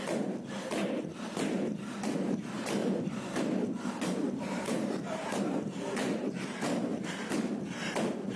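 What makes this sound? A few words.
chanting crowd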